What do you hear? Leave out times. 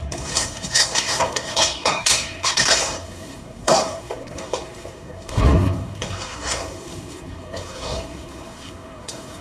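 A spatula scraping and clinking against a steel kadai while stirring a thick coconut, mawa and sugar-syrup mixture for kopra pak, in irregular strokes.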